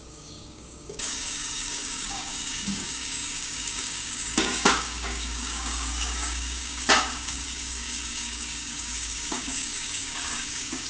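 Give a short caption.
Whole potatoes being put one by one into a pot of water.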